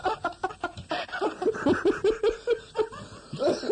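People laughing hard: a string of quick, pitched ha-ha pulses that die down near the end.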